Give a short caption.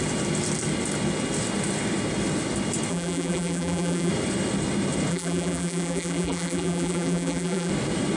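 Cabin noise of a Boeing 737-900ER taxiing after landing.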